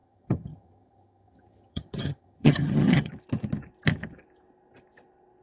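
Handling of a small hot sauce bottle: a knock about half a second in, then clicks, clinks and a short rustle as the bottle and its cap are worked and set down.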